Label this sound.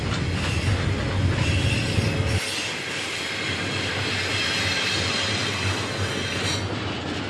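train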